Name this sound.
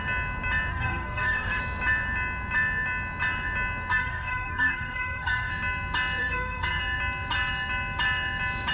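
crossing bell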